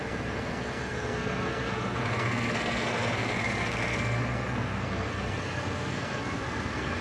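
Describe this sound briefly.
Diesel engine of a Liebherr R 964B hydraulic crawler excavator running steadily under working load.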